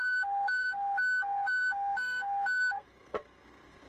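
Hi-lo alert tone from the fire radio, alternating between a high and a low pitch about twice a second for about three seconds, then cutting off. A low steady hum and a single click follow.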